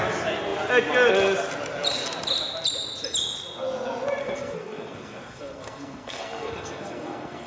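Indistinct voices echoing in a sports hall, with a few short, high-pitched squeaks between about one and a half and three and a half seconds in, like trainers squeaking on the court floor.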